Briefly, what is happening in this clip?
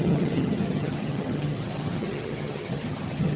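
Heavy rain falling steadily. Thunder rumbles in two long rolls.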